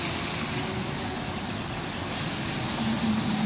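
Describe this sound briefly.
Steady rush of a flooded, fast-running river under a road bridge.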